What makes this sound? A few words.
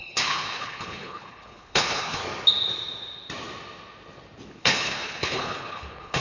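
badminton rally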